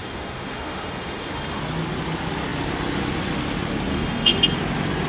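Engines of vehicles on a wet road, a hum that grows steadily louder as they come closer, under a steady hiss. About four and a half seconds in, a horn gives two short, high beeps.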